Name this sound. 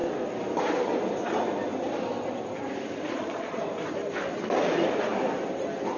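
tennis ball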